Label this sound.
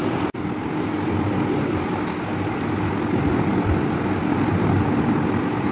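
hum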